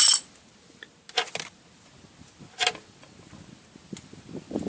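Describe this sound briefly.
Sharp metallic clinks and knocks of a spanner on a VW T4 diesel's sump drain plug, with a plastic drain pan being set underneath.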